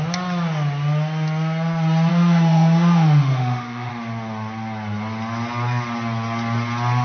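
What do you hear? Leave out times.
Two-stroke chainsaw running at high revs while cutting through a log.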